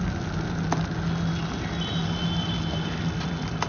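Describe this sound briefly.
Thick tomato-butter gravy simmering in a pan.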